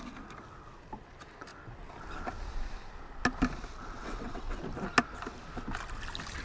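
Clicks and knocks of a plastic floating bait bucket being handled and lowered over the side of a jet ski, with sharp knocks about three and four and a half seconds in, over water lapping against the hull.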